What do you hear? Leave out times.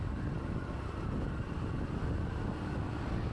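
Steady wind rush and road noise from a motorbike moving at speed along a highway, with its engine running underneath.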